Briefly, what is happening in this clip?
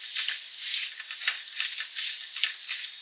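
Meat frying in a hot pan on medium-high heat: a steady sizzle with many small crackles and pops.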